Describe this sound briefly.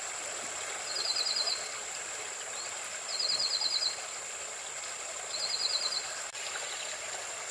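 Shallow muddy stream flowing steadily with an even rushing sound.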